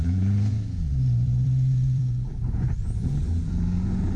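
Toyota four-wheel-drive ute's engine revving hard under load as it struggles up a soft sand dune, bogged with its wheels digging in. The revs rise, dip about a second in, hold, then turn rougher.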